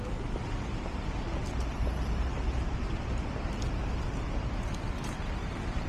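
Steady city street traffic on a wet road: a low rumble of cars and buses going by, under a broad, even hiss of tyres on the rain-soaked pavement.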